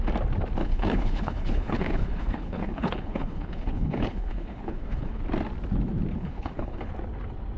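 Footsteps crunching through dry leaves and twigs, irregular crackles every half second or so, over a low wind rumble on the microphone.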